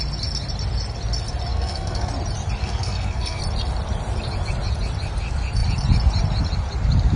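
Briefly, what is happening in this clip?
Outdoor ambience: insects chirping in steady, evenly repeating pulses over a low wind rumble on the microphone.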